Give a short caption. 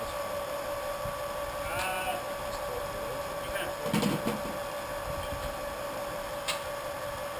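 Small electric wort pump running with a steady whine as it pushes wort through a plate chiller.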